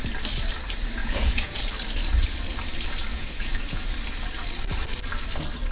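Kitchen faucet running into a stainless steel sink, the water splashing over a lobster tail being rinsed under it.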